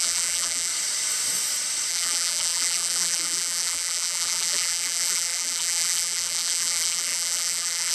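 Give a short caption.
Angle grinder running steadily, its disc grinding a small piece held against it, giving a constant high hiss.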